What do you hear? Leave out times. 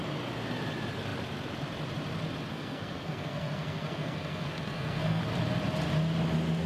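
Pickup truck engine running, swelling louder a few times as the truck moves across the lot, over a steady hiss of tyres and engine noise.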